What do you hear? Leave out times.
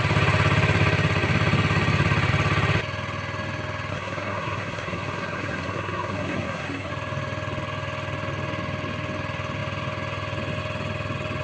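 Motor of a wooden river boat running steadily while the boat is underway, a constant low engine hum.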